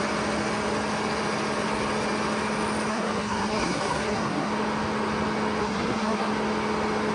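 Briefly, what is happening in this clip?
An engine running steadily at one constant speed.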